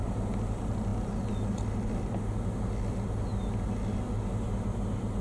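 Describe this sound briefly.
Steady low hum, even in level throughout, with a few faint short high chirps of birds.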